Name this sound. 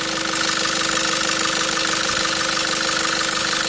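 diesel engine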